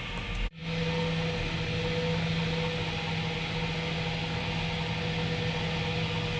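Steady hiss with a low, even hum. It breaks off abruptly about half a second in, then resumes with a steady low tone and a fainter higher tone held over the hiss.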